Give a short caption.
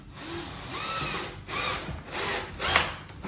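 Cordless drill-driver running in several short bursts into the wooden frame of a small upturned stool, driving screws; the motor whine rises and falls with each burst.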